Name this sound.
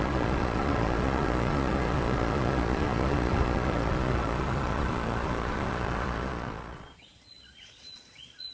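outdoor ambience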